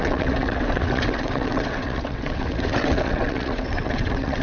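Orbea Occam mountain bike rolling fast down a dirt and stone forest trail: steady tyre and wind noise with frequent small rattles and knocks from the bike over the rough ground.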